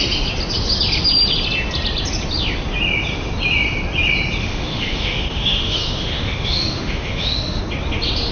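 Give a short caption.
Birds chirping and calling without a break: many short, high, overlapping notes and trills, over a low background hiss.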